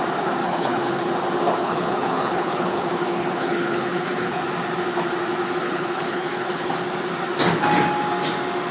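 Steady running noise inside a Tobu 50090-series electric train, with a constant hum. About seven and a half seconds in, a few short knocks and a brief higher tone.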